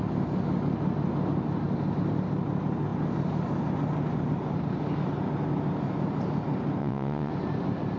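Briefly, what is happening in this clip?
Large RO-RO cargo ship's engine machinery running as it manoeuvres away from the quay: a loud, steady low drone with several held hum tones.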